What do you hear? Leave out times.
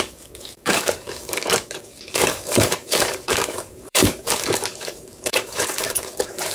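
Plastic bag liner and disposable gloves crinkling and rustling as hands pack vegetables into a lined kimchi container.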